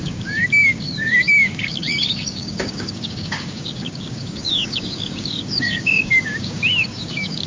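Small birds chirping and whistling in quick, scattered short notes and glides, with a rapid trill near the end, over a steady background hiss.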